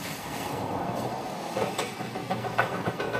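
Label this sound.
hand tools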